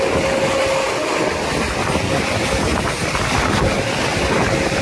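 Water rushing along the hull of a Melges 24 sportboat sailing fast downwind, mixed with wind on the microphone. A steady humming tone sounds through about the first second, then fades.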